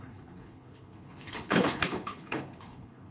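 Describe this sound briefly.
Bottled-drink vending machine delivering a bottle.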